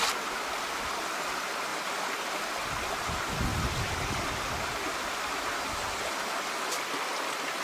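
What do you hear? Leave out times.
Shallow, stony river running, a steady rush of water over rocks.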